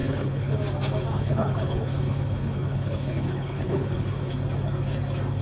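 Steady low hum with faint voices of people talking in the background and a few light clicks.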